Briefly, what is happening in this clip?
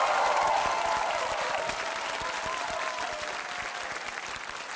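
Studio audience applauding, with a few voices calling out early on, gradually dying down.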